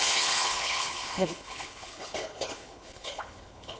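Chickpea cooking water poured into a steel pot of hot ghee tempering (phodni) with garlic, chilli and cumin, giving a loud sudden sizzle that fades away over a couple of seconds.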